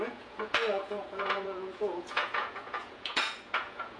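Spoons clinking against ceramic plates and bowls during a meal, about seven sharp clinks at uneven intervals, some ringing briefly.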